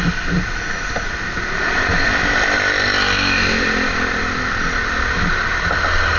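Road traffic passing close by: a vehicle's engine swells and bends in pitch as it goes past around the middle, and a jeepney's engine hums low and close near the end, over a steady wash of traffic noise.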